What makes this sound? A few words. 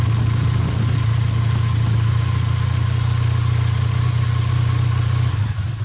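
motorcycle engine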